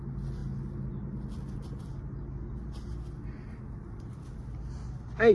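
A steady low hum with faint, scattered high chirps or ticks over it. A man calls out once near the end.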